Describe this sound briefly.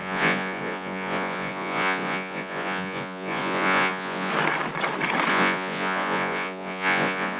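Skis sliding and scraping over packed snow on a downhill run.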